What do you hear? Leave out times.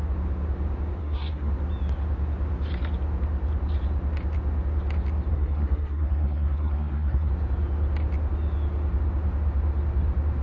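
Diesel locomotives of an approaching freight train running with a deep, steady engine drone that grows slightly louder as they near.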